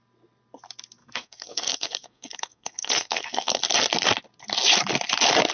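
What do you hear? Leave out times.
Foil wrappers of 2019 Certified football card packs being torn open and crinkled by hand: bursts of crackling and tearing.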